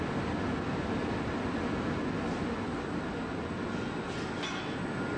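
Steady noise of a glassblowing hot shop's furnace and glory hole running, with a few light clinks about four seconds in and near the end.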